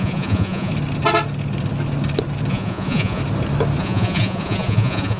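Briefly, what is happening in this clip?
Steady engine drone and road noise of a moving motor vehicle heard from on board.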